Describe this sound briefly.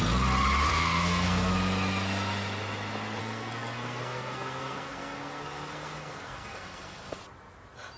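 A 1980s Ford Fiesta hatchback pulling away hard.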